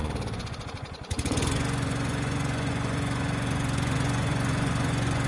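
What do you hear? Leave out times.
Small lawnmower engine.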